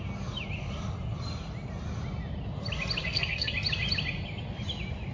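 Outdoor background noise with a steady low rumble, and a songbird singing a fast run of repeated chirps about two and a half seconds in, with a few single chirps before and after.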